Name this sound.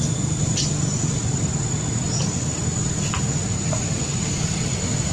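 motor vehicle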